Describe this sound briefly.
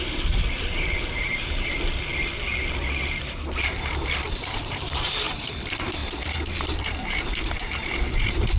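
Spinning reel being cranked to retrieve line, first as a steady whirr.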